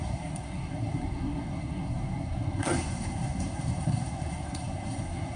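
A plastic ball-launcher stick swung hard once, about two and a half seconds in, giving a single sharp swish as it flings the ball.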